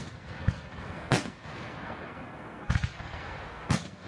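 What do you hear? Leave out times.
Aerial fireworks show: shells bursting in a series of sharp bangs, about a dozen.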